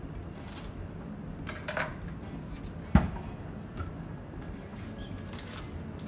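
Aluminium-foil parcels of corn on the cob being handled and set down on a stainless steel tray: scattered foil crinkles and light clicks, with one sharp knock about three seconds in.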